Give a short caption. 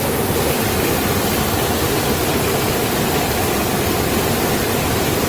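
Small waterfall pouring into a pool: a steady rush of falling water.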